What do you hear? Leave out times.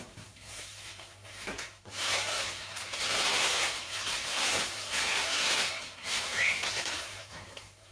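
A cardboard shipping box being opened and unpacked by hand: flaps knocking and scraping.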